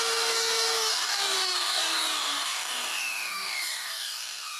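CNC router's spindle motor with a V-bit in the collet running at full speed, then switched off about a second in and coasting down, its whine falling steadily in pitch and fading.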